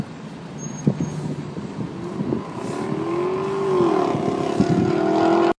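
Car engine heard from inside the cabin, its note rising and falling as it speeds up and eases off and growing louder over the last few seconds, before the sound cuts off suddenly.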